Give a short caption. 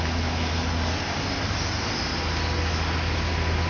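Steady mechanical drone with a strong low hum and a thin steady tone above it: the running of machinery at a busy construction site.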